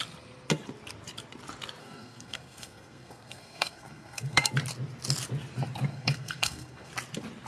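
Close-miked eating sounds of rice and chicken curry eaten by hand: wet chewing and lip smacking with scattered small clicks, busier and louder in the second half.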